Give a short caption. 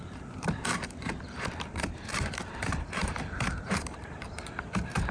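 Hand tin snips cutting through a cold asphalt roofing shingle.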